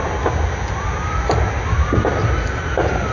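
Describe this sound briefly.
An emergency siren wailing, its pitch slowly rising and falling.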